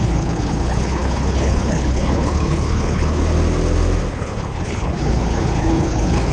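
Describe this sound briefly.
Go-kart engine at racing speed, heard onboard. Its pitch rises on each straight and drops into each corner, over and over through a lap, with short dips in loudness under braking.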